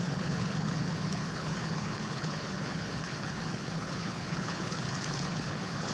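Steady outdoor background noise: a low, even hum with light, scattered crackles and ticks over it.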